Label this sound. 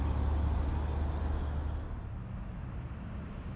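logging truck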